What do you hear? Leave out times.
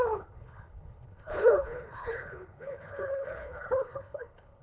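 Young women squealing, whimpering and laughing in shock at the ice-cold water just tipped over them.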